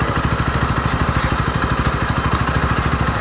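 Lexmoto ZSX-F 125's 125cc single-cylinder engine idling at a standstill, a steady rapid pulsing beat.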